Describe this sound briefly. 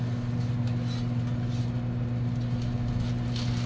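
A steady low mechanical hum from machinery around a flat-top griddle.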